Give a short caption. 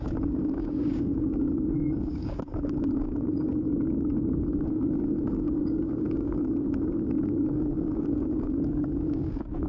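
Steady low rumble of wind buffeting a bicycle-mounted camera's microphone while riding, mixed with tyre and road noise.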